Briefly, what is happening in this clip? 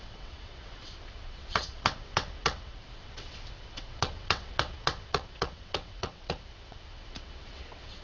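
A rubber mallet tapping basalt cobblestone setts down into a compacted grit bed: four quick sharp taps, a pause.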